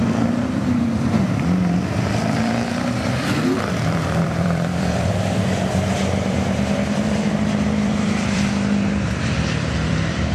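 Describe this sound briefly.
Diesel pickup trucks, a Ford and a GMC, running a drag race at full throttle.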